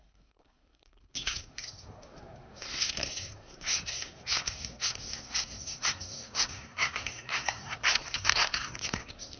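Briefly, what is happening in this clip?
Scissors cutting through paper.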